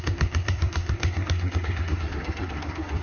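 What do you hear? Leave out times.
Homemade power-tiller pickup's engine running with a steady, rapid chugging as the vehicle moves off slowly.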